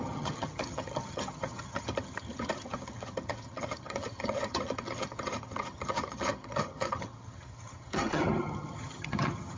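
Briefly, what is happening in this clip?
Irregular clicks, taps and light rattles of hand tools and small metal parts being handled while a heat pump condenser's burnt contactor is replaced. There are a few sharper clicks.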